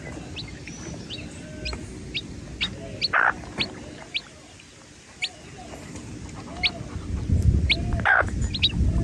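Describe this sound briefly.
Chicks peeping.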